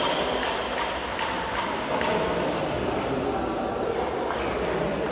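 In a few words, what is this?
table tennis ball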